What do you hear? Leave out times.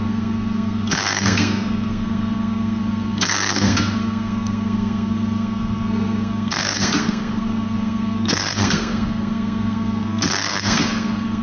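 MIG welder arc welding a Lambda Boss oxygen-sensor bung onto an exhaust adapter pipe in short bursts.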